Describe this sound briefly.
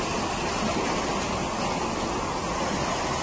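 Steady, even noise of milking-parlour machinery running, with no clear beat or pitch.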